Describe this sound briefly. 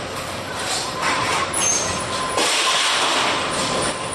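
Factory machinery running, including an automatic paper-tube strapping machine for PE strap: a steady mechanical hum with faint whining tones.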